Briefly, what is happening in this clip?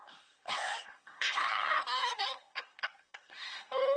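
A boy laughing hard in high-pitched bursts. It starts with short noisy bursts.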